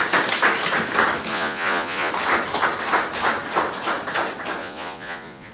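A small seated audience applauding, many hands clapping together, fading away near the end.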